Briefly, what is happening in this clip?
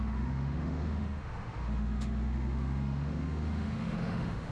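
Heavy truck's diesel engine pulling away from a stop and shifting up through the gears of an 18-speed Roadranger manual gearbox. The revs climb in each gear and drop briefly at each of several shifts, with a high whine that rises along with them.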